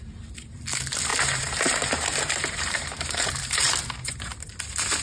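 Fingers crushing soft, delicate blocks of Bon Ami and cornstarch, which crumble to powder in a dense run of crunching and crackling that starts about half a second in.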